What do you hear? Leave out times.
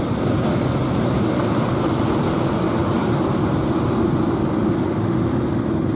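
Ocean surf breaking and rushing, with wind buffeting the microphone and an outrigger fishing boat's engine running steadily underneath.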